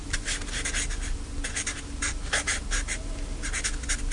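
Writing on paper: short, irregular scratchy strokes with a couple of brief pauses.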